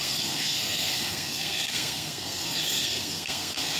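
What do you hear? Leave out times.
Machinery at a night-time railway track work site giving a loud, steady hiss over a low rumble.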